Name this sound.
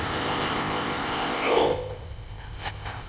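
telephone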